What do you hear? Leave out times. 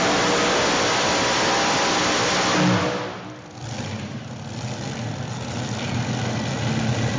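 A Super Modified pulling tractor's several supercharged engines run at full throttle under load.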